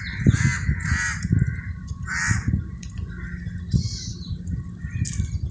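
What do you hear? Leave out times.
Crows cawing repeatedly.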